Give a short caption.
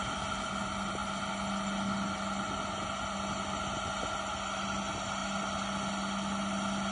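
Diesel engine of an International 7400 truck running steadily to power the hydraulics of an Elliott S70R Skywalk sign crane while its boom is being lowered. The engine gives a constant, even hum throughout.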